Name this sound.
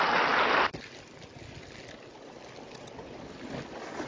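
water splashing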